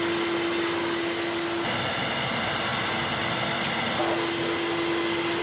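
Workshop vacuum cleaner running steadily while a floor nozzle is pushed across the floor: a loud rush of air with a steady hum in it. It stops abruptly near the end.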